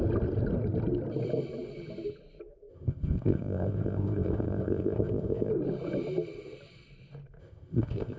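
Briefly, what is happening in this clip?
Scuba regulator breathing heard underwater.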